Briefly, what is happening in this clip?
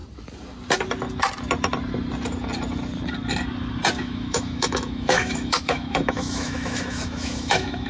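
Plastic game chips snapped from spring launchers and clattering onto a wooden table and into plastic cups: many irregular sharp clicks over a steady low hum.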